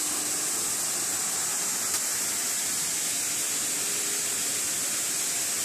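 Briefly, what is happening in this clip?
Plastic film pelletizing line running: a loud steady hiss of machinery, with a few sharp ticks now and then.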